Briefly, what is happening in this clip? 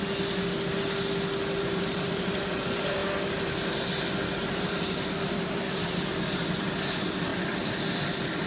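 Automatic belt-sanding line for wooden chair parts running: a steady machine drone with one constant hum-like tone under a broad hiss from the abrasive belts and rollers. The hiss steps up or down a few times.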